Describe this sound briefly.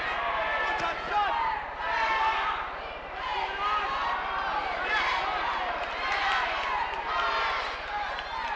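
Continuous speech.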